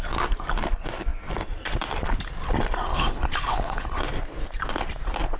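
Close-up sounds of a person chewing food, picked up on a lapel microphone: a quick string of sharp mouth clicks several times a second.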